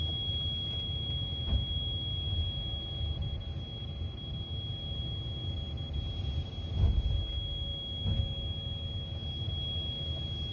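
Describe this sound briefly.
Komatsu PC210 excavator's diesel engine running steadily, heard from inside the cab, with a steady high-pitched tone over it. Several heavy metal clunks.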